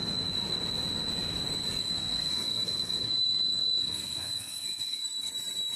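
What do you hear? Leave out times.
CSX freight train's cars rolling past, a steady loud rumble of wheels on rail.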